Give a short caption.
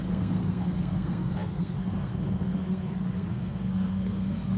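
Steady chorus of forest insects, a continuous high-pitched trill, over a low steady hum.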